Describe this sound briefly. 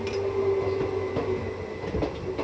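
Seibu 2000 series electric train running, heard from inside the passenger car: a steady rumble with wheels clicking over rail joints.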